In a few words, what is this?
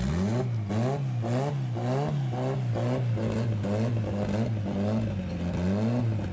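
car engine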